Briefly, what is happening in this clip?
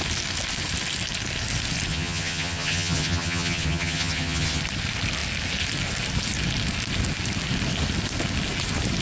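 Pork slices sizzling and frying in a cast-iron skillet as they are turned with chopsticks.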